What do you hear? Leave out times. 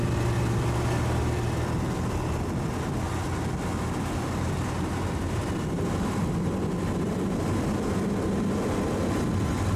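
Snowmobile engine running at speed over a rushing noise of wind and snow.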